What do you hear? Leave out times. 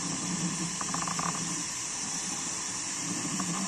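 DeWalt DCD777 20V brushless cordless drill running steadily in low-speed gear (setting 1), driving a rotary rasp bit that grinds into a hand-held piece of wood.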